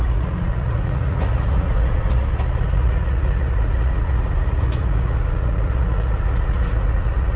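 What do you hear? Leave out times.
Caterpillar C15 diesel engine of a Peterbilt 379 running steadily, heard from inside the cab.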